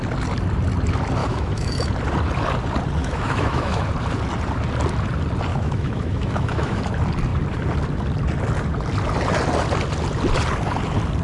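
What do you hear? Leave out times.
Wind and sea noise around a small boat, an even low rumble.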